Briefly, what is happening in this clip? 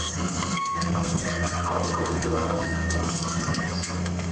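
Komatsu PC210-10 excavator's diesel engine running steadily.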